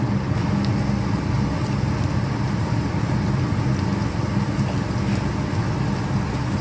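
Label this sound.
frying food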